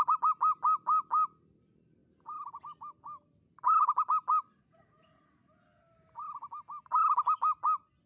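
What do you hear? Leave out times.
Zebra dove (perkutut) cooing.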